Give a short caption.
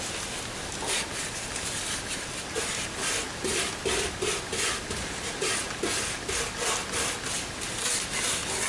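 Paintbrush strokes applying rust primer to the bare metal inside a car's rear wheel arch.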